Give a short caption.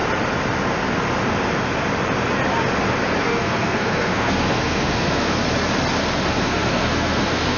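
Rushing floodwater.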